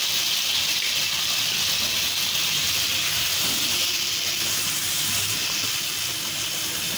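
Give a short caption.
Yogurt-marinated chicken going into hot oil in a karahi.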